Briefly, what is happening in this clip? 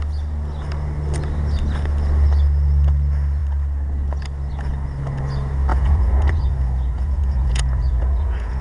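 Wind buffeting the camera microphone in a low, surging rumble, with scattered clicks and scuffs of footsteps over loose lava rock.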